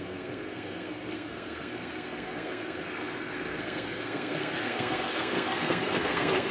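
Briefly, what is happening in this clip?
Railroad maintenance-of-way track machines rolling past one after another: a steady rumble of engines and steel wheels on rail that swells as each machine goes by, with scattered clicks.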